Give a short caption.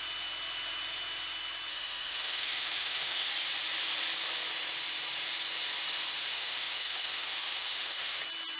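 Hand-tool strokes rasping a wooden dowel clamped in a bench vise.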